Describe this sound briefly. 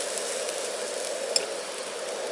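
Portable butane canister stove burning with a steady hiss, and French toast sizzling in butter in a frying pan. Louder sizzling flares up a few times early on as the slices are turned and pressed with chopsticks.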